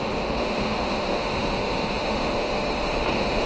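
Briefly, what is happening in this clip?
Heavy rain pouring steadily, a loud even hiss.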